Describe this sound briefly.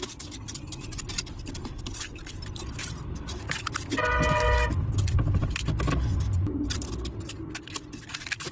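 Enamelled copper magnet wire rustling, clicking and scraping as coils are worked by hand into the slots of an electric motor stator, with many small ticks like jangling keys.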